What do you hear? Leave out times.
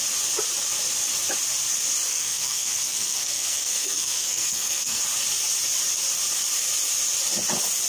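Pork, tomatoes and long beans sizzling and simmering in an aluminium pot.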